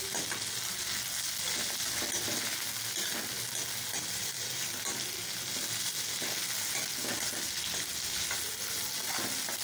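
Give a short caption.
Sliced onion and green capsicum sizzling in hot oil in a metal kadai, stirred with a steel spoon that clicks and scrapes against the pan.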